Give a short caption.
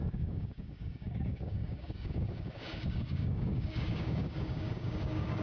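Wind buffeting the microphone over a low rumble.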